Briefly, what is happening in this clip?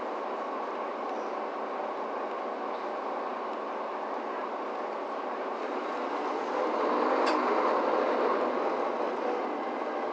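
Cabin sound of a Mercedes-Benz Citaro C2 G articulated bus under way: the steady run of its Euro 6 tower-mounted diesel engine with road and body noise.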